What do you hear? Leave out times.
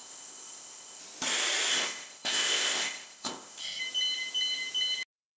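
ZIPPTORK TCB-2000 torque controller running its power-on self check: two loud bursts of rushing noise.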